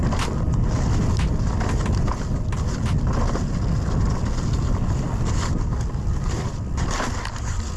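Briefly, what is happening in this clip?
Mountain-bike descent on a muddy trail: wind buffeting the bike-mounted camera microphone and knobby tyres rolling over mud and roots, with frequent sharp clacks and rattles from the Scott Ransom 920 full-suspension bike as it hits bumps.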